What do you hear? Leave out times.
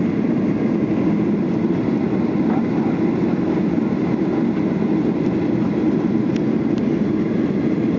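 Steady engine and airflow noise inside the cabin of a Boeing 737-800 in its climb after takeoff, from its CFM56-7B turbofans and the air rushing past the fuselage. It holds an even low pitch with no change throughout.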